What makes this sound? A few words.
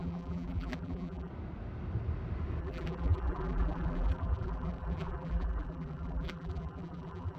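scissors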